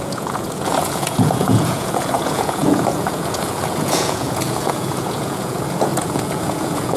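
Small whole eels deep-frying in a wok of hot oil: a steady sizzle with many small crackles, and a few louder pops between one and one and a half seconds in.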